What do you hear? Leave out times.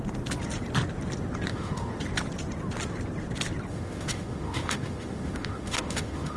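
Footsteps scuffing and clicking over wet rock and stones, over the steady wash of surf breaking offshore.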